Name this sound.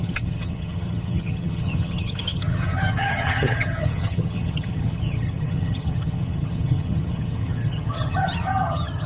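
rooster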